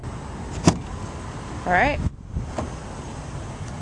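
Car door of a 2007 Ford Edge being opened: a sharp latch click about a second in and a lighter click near three seconds, over a steady low outdoor rumble.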